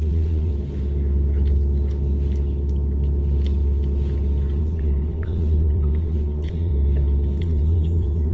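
A steady low hum, with scattered soft crackles and clicks of a fish's dry skin and bones being pulled apart by hand, along with some chewing.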